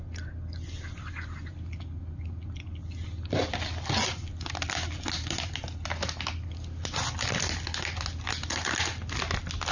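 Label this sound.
cat chewing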